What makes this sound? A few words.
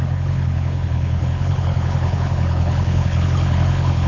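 motorcycle engine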